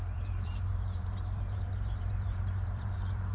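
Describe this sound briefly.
A steady low hum runs throughout.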